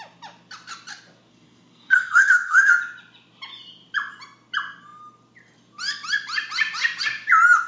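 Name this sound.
laughingthrush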